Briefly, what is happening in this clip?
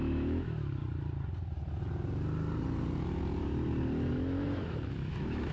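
Honda CRF110 pit bike's small single-cylinder four-stroke engine, heard from on board, revving up and backing off over and over as it is ridden round a dirt track.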